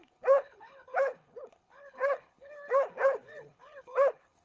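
Collie barking excitedly at sheep, about seven sharp barks in quick succession with short high yips between them.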